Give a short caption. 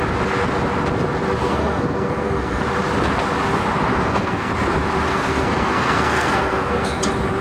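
Road traffic from cars and vans driving past on the bridge roadway alongside, with wind rushing over the microphone of a camera riding on a moving bicycle.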